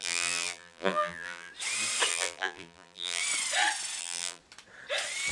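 A cordless power drill is triggered in four short bursts, its motor whine rising and falling in pitch with each squeeze.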